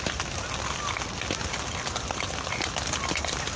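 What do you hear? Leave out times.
A small twig fire crackling in a Kelly Kettle's fire base (hobo stove).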